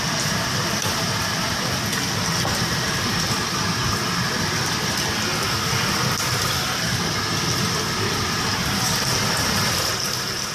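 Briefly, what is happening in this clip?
Hot oil in a deep fryer sizzling and bubbling around breaded potato bitterballen.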